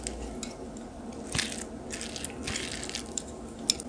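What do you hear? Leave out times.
Wooden chopsticks mixing sauce-coated thin noodles, shredded cabbage and fried egg in a bowl.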